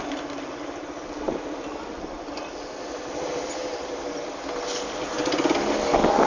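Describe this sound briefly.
Motorcycle engine running, revved up in short bursts several times.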